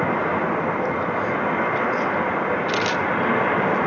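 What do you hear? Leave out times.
A Boeing 737-800's CFM56-7B turbofans running steadily, a rumble with a faint high whine, as the airliner moves along the runway to line up.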